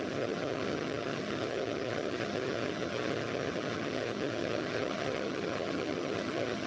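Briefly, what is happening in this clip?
MQ-9 Reaper's turboprop engine running steadily with a whine and propeller drone.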